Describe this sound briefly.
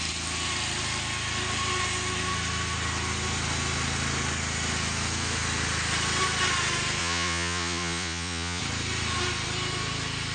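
Snapper Pro zero-turn riding mower's engine running steadily while the mower is driven and turned, with a thin steady whine above the engine note.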